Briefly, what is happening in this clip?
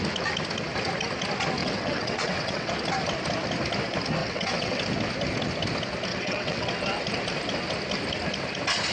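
Vintage stationary engines running at a show, a steady rapid clatter of exhaust beats and valve ticks.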